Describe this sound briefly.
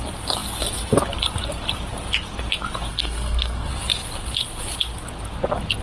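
Close-miked eating sounds: a person biting and chewing braised, sauce-glazed meat, with many small wet clicks and smacks and a few louder bursts of mouth noise.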